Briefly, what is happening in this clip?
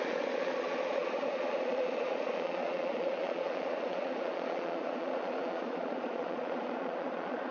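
Saitama Railway 9000 series subway train accelerating out of an underground station. The whine of its traction motors rises slowly in pitch over a loud running noise, which echoes on down the tunnel and eases slightly after the cars have gone.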